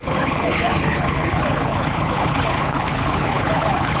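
Diesel tractor engines idling with a steady low rumble, under the chatter of a gathered crowd, with a sharp click about three seconds in.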